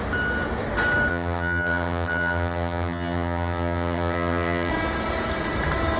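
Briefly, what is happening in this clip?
A John Deere tracked feller buncher's diesel engine and hydraulics running steadily under work.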